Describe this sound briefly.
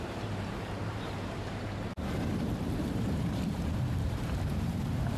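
Wind buffeting the microphone on a moving boat.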